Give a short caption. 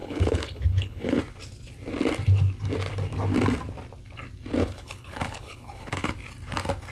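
Close-miked chewing of powdery carbonated ice: rapid, crisp crunches in runs.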